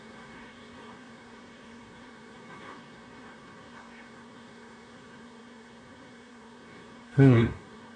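Steady electrical hum in a machine shop. Near the end comes a short falling 'hmm' from a man's voice.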